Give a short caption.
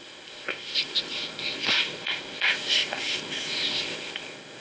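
A sheet of paper being handled and folded: a few sharp crackles and crinkles.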